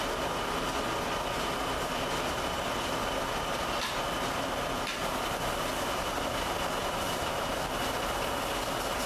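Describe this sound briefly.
Circular sawmill running.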